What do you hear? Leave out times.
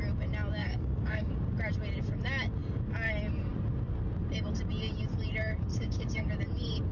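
Steady low rumble of road and engine noise inside a car's cabin while it is driven, heavy enough to sit under a person talking.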